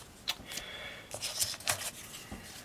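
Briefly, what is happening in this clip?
Trading cards being handled and a foil card-pack wrapper being crinkled and torn: scattered light clicks and rustles.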